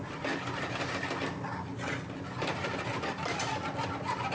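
Metal spoons scraping and clinking against steel frying pans as curry sauce is stirred and cooked, with several sharp clinks, over a steady low hum of kitchen equipment.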